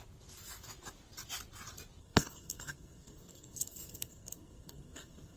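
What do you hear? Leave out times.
Glossy slime being mixed and handled, making scattered sharp clicks and crackles.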